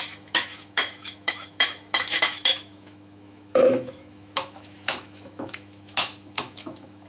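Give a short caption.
Irregular clicks and knocks of a stainless steel mixer-grinder jar and a glass mixing bowl as green marinade is emptied out of the jar and worked into the chicken by hand.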